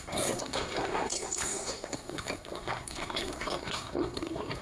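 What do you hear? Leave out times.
A person biting and chewing crunchy vegetables close to a clip-on microphone: many short, crisp crunches at an uneven pace.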